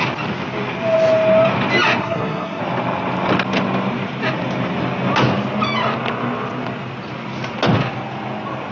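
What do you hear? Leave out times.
Car engine running steadily.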